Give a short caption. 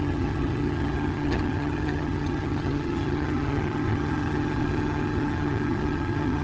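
Kubota compact tractor's diesel engine running at a steady speed.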